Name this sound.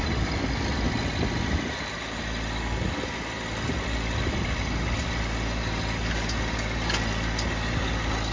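tractor engine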